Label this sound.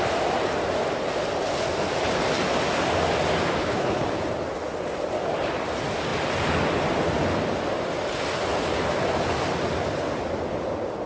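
ocean waves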